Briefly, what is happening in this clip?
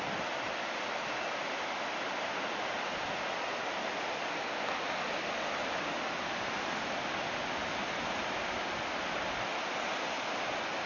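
Cascata delle Marmore waterfall running at full flow after its gates are opened, a steady, unbroken rush of falling water.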